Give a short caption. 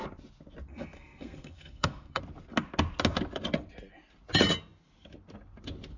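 Clicking, scraping and knocking of hands working loose the plastic lock ring over the in-tank low pressure fuel pump of a BMW 335is.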